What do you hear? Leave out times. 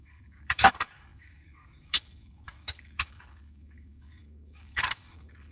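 Scattered light clicks and knocks from an AR-15 rifle and its magazine being handled.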